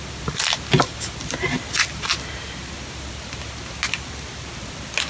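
Scattered faint clicks and light taps, about seven in all, from small craft items being handled on a desk. They come in a cluster in the first two and a half seconds, then singly about four seconds in and near the end.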